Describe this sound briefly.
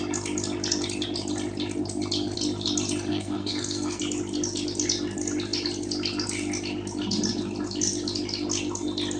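Aquarium filter or air pump running: water steadily trickling and bubbling over a constant low electric hum.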